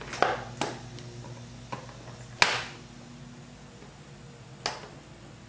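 Plastic wire ties on a dirt bike's plastic side number plate being cut with a hand cutter: four sharp snaps, the loudest about two seconds in.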